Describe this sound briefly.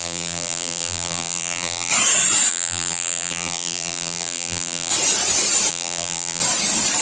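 Small waterfall cascading over rocks into a hot-spring stream: a steady rushing, splashing hiss of water.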